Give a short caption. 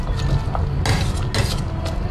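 Metal ladle stirring soup in a stainless steel pot, clinking against the pot's sides several times.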